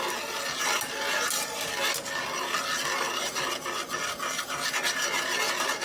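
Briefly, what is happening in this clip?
Wire whisk scraping and clinking continuously against the bottom and sides of a metal saucepan, beating warm buttermilk as butter melts into it.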